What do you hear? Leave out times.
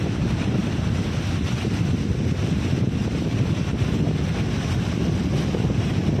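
Steady rushing noise of a car driving through floodwater, its tyres churning and spraying the water, with wind buffeting the microphone.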